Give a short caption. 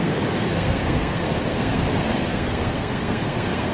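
Rough sea, waves surging and breaking, with wind blowing across the microphone.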